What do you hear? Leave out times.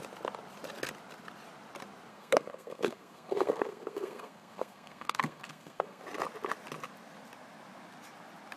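Saint Bernard puppy playing with his food bowl on gravel: irregular knocks, clatters and scrapes of the bowl against the ground, mixed with crunching steps.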